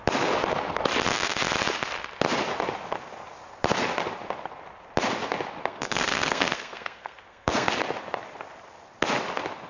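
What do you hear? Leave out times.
StarTrade Krawallmonster 40 firework battery, a 9-shot 20 mm cake, firing shot after shot.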